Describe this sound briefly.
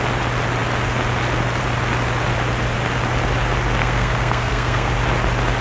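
Steady hiss with a low hum underneath and a couple of small clicks: the background noise of an old optical film soundtrack.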